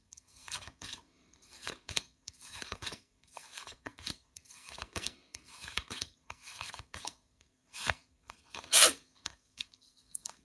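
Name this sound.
card pack wrapper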